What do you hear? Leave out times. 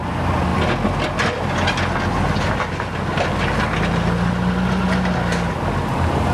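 Tata backhoe loader's diesel engine running under load as its front bucket pushes soil and rocks.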